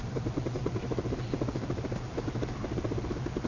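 Fine steel nib of a Koh-I-Noor technical pen tapping and scratching on paper in quick short hatching strokes: a rapid run of soft ticks, several a second, over a steady low hum.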